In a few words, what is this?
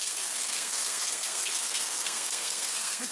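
rain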